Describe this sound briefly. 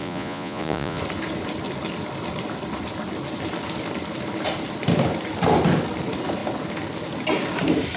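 Metal spatula scraping and knocking against a wok as mixed vegetables are stir-fried, over a steady sizzle of frying.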